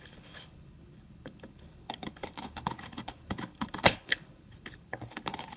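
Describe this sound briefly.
A snap-off utility knife blade shaving and scraping a crumbly bar of soap: crunchy scraping strokes in short irregular runs, with sharp clicks and crackles as pieces break away.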